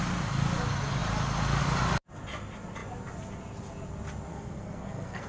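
An engine running under a steady outdoor hiss, which cuts off abruptly about two seconds in. A quieter steady hum with a few faint clicks follows.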